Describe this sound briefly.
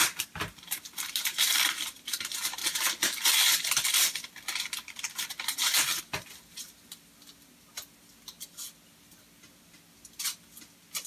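Packaging being torn and crinkled by hand.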